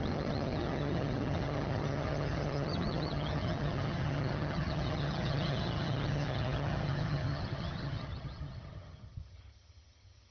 Kirkby Stephen, UK - Jet
Overhead jet crossing Smardale Fell on a sunny afternoon. Part of a set of sounds recorded and mixed by Dan Fox into a sound mosaic of the Westmorland Dales.
England, United Kingdom